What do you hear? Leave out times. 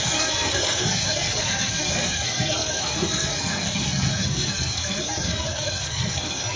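Steady rush of a small waterfall and flowing stream, an unbroken hiss that slowly grows quieter.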